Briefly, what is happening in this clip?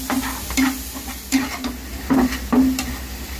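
Minced garlic sizzling in oil in a non-stick frying pan while a metal spatula stirs it, scraping and tapping against the pan many times at an uneven pace. The garlic is being fried until golden and fragrant.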